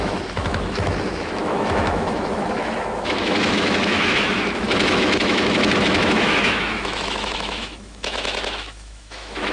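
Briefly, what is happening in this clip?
Film battle soundtrack.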